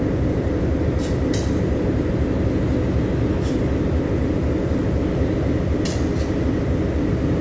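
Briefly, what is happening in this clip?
Diesel freight locomotive idling while stopped: a steady low rumble, with a few brief high-pitched ticks scattered through it.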